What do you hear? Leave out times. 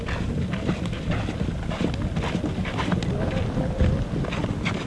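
Engines of a military convoy, an armoured personnel carrier and trucks, running as they drive along a dirt road, growing slightly louder.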